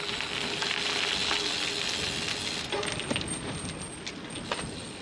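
Road bike tyres rolling over rough pebbled pavement, a steady crackling hiss with scattered small clicks, and wind rumbling on the microphone of the moving bike.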